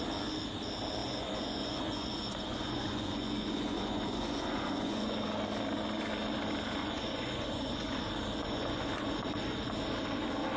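Helicopter flying overhead, a steady drone of rotor and engine. A few sharp clicks come near the end.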